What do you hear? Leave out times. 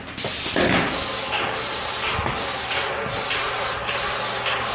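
Paint spray gun spraying primer onto cabinet doors in short passes.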